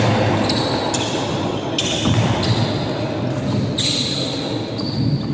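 Badminton rally: rackets striking the shuttlecock with sharp cracks about every second, six or so in all, echoing in a large hall over a steady murmur of spectators.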